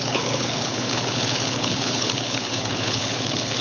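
Sliced red onions sizzling steadily in hot olive oil in a frying pan, stirred with a wooden spatula, over a steady low hum.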